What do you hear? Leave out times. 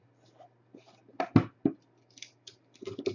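Hands unwrapping and handling a sealed trading-card box.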